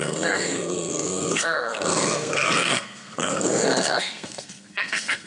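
Small dog growling in play in three long bouts, followed near the end by a few short, sharp sounds.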